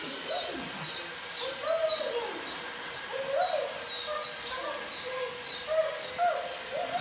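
A baby cooing and babbling in a string of short rising-and-falling sounds, over the faint steady running of a battery-powered toy train circling its track.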